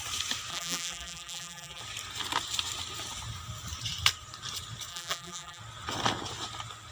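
Rustling of a woven plastic sack and corn leaves as someone moves and handles things among the corn plants, with a few sharp clicks.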